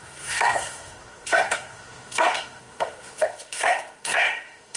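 Kitchen knife chopping through an onion onto a wooden cutting board: about eight sharp, irregular knocks.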